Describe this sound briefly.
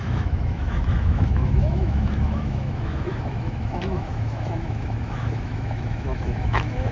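Car and pickup truck engines running as the vehicles roll slowly past at close range.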